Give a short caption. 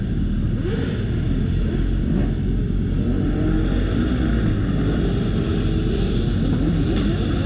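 Motorcycle engines running under way, their pitch rising and falling again and again as they rev up and ease off, over a steady low rumble.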